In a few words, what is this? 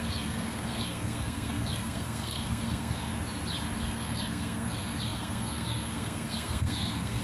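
bird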